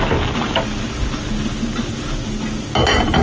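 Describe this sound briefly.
Chickpeas bubbling at a boil in a pot, a steady hiss that slowly fades.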